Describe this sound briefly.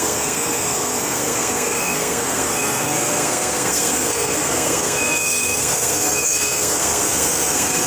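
Three-layer cast stretch film production line running: a steady loud mechanical hiss and hum with a high whine, and a short high beep repeating at a steady pace.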